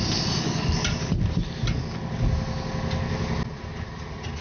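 An engine idling steadily, with a few sharp knocks and a short rattle about a second in.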